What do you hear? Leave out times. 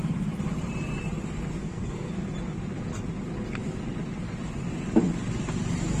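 Steady low rumble of street traffic and running engines.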